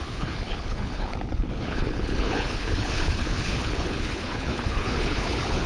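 Wind rumbling on the camera microphone over a steady hiss of skis sliding on snow.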